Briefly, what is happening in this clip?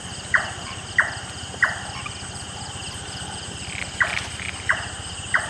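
Night insects chirring steadily.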